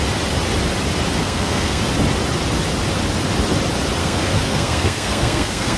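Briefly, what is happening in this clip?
Rushing water of a mountain waterfall and the rocky stream below it, a steady hiss.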